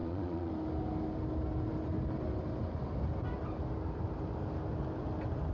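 Kubota SVL97-2 compact track loader's diesel engine running steadily, with a constant hum over the engine noise.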